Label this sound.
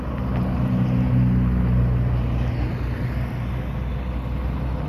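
bus engine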